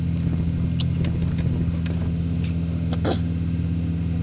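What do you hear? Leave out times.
Steady low hum of the Freightliner Classic's diesel engine idling, with the newly replaced cab blower fan running. Scattered light clicks and rattles of wiring and connectors being handled sit on top.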